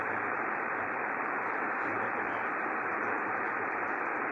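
Steady hiss of shortwave static from a Yaesu FT-1000MP Mark-V HF transceiver's receiver on the 75-meter ham band, heard in a pause between stations' transmissions. The hiss sounds thin and muffled, with no highs, narrowed by the receiver's voice filter.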